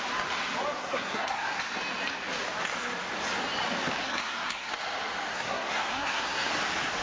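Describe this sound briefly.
Ice hockey game sounds in an indoor rink: skates scraping the ice and sticks and puck clacking.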